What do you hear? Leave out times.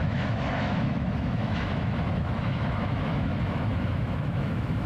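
Qatar Boeing 777's twin GE90 jet engines passing by.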